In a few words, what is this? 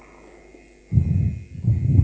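voice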